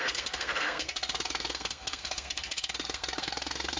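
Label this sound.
tractor engine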